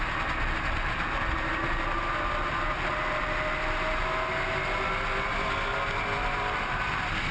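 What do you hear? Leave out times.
Super Late Model race car's V8 engine running at racing speed, heard on board. Its pitch rises and falls as the car works the straights and turns.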